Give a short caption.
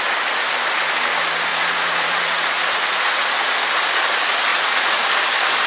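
Water of waterfalls and rocky cascades rushing and splashing, a steady full hiss of falling water.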